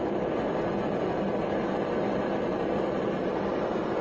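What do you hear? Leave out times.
Propane-fired Stirling engine, with its small water pump and DC generator, running at speed with a steady mechanical whirr.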